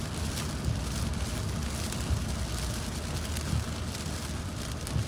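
A car driving in rain, heard from inside the cabin: a steady low road rumble under the hiss of tyres on wet pavement and rain on the car, with a few sharper taps.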